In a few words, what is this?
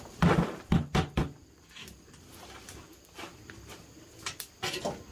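cooking pot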